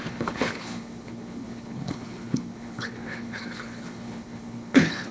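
English bulldog making quiet wet mouth sounds, scattered clicks and smacks of licking and chewing, likely at the balm just rubbed on her nose. A single short, louder sound comes about five seconds in.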